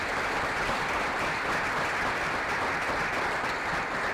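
Audience applauding steadily, welcoming a lecturer after his introduction.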